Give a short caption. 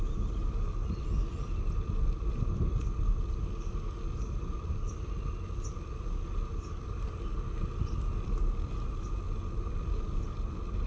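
Steady low rumble of a bicycle being ridden along a paved path: tyre and frame vibration.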